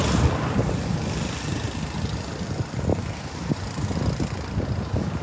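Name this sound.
wind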